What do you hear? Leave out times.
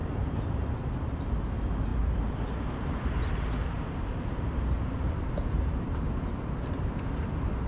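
A low steady rumble on the GEPRC CineLog35 FPV quadcopter's own camera microphone while it sits on the ground.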